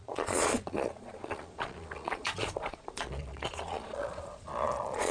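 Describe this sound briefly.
Close-miked eating: big mouthfuls of spicy instant noodles and tteokbokki slurped in and chewed, with wet mouth clicks throughout. There are five or so loud slurps.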